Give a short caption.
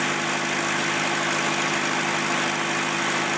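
Early-1900s shingle mill running steadily, its large circular saw spinning with a steady hum under a dense rushing noise.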